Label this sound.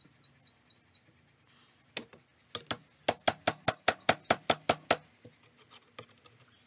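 hammer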